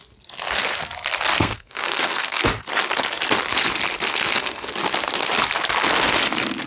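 Clear plastic garment packet crinkling and rustling as a folded suit is handled and slid out of it, with a few dull knocks on the table in between.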